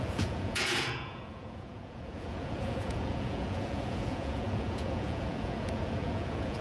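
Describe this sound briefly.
Fan coil unit filter panels and sheet-metal frames knocking and scraping as they are handled and slid along the unit's rails.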